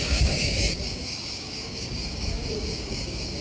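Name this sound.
cicada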